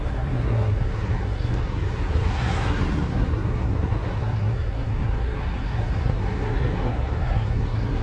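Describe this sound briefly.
Motorbike engine running steadily at road speed, with wind rushing over the microphone.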